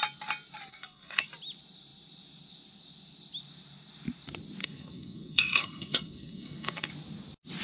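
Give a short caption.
Metal camp cookware and utensils clinking.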